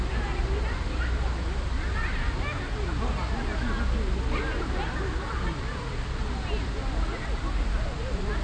Hiroshima Park, Kiel, Deutschland - Sunday in a park in Kiel city (binaural recording)
People with children enjoying a sunny Sunday in a park in the city. Noise of a water game, some traffic, 2:30 PM chimes of the town hall clock. Sony PCM-A10 recorder with Soundman OKM II Klassik microphone and furry windjammer.
Schleswig-Holstein, Deutschland, 30 May 2021